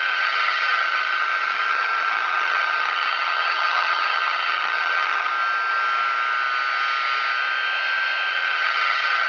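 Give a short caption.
Pratt & Whitney JT9D-7 turbofan engines of a Boeing 747-200 running steadily: a continuous rushing jet noise with a steady high whine of several close tones, swelling only slightly.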